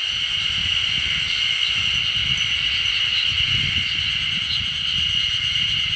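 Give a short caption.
Steady high-pitched insect chorus, a continuous shrill drone with no breaks, over a low, gusting rumble of wind on the microphone.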